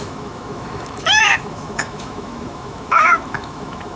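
Orange-and-white domestic cat meowing twice, two short calls about two seconds apart, the first rising and falling in pitch.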